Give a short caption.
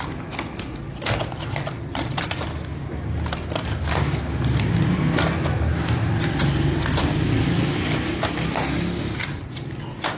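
Stiff plastic vacuum packs of miswak sticks being handled in a cardboard box: irregular sharp clicks and taps with plastic crinkling as the packs knock together and are pressed into place.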